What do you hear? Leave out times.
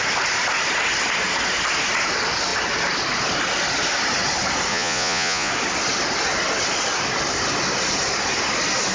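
Pyrotechnic fountains, fired remotely, spraying sparks with a loud, steady hiss.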